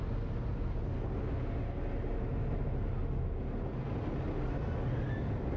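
Car ferry under way: its engines drone steadily in a low rumble, with water rushing along the hull in the wake.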